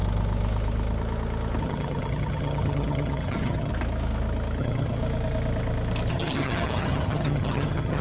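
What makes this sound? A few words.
UTV engine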